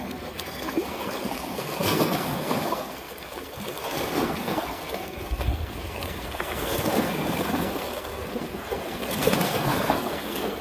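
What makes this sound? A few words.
water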